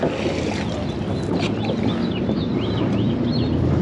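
A thrown fishing magnet hits the water with a short splash at the start. A bird then chirps a quick run of short high notes for a couple of seconds over a steady background.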